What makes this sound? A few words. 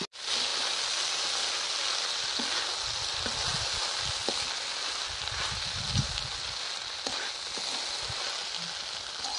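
frying rice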